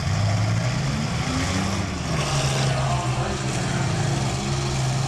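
Several demolition-derby minivan engines running and revving together, their pitch rising and falling as the vans push against each other.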